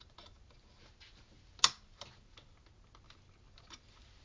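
Small irregular clicks and taps of a screwdriver and a power-cord wire being worked into a circuit board's screw terminal, with one sharp click a little under two seconds in.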